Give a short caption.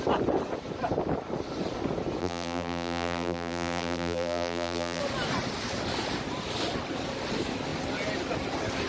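Wind buffeting the microphone over rushing water and a faint steady low hum, with faint voices now and then.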